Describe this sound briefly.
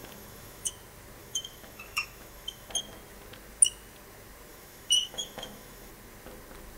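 Marker pen squeaking on a lightboard as capital letters are written, about a dozen short, high squeaks at irregular intervals over a faint low hum.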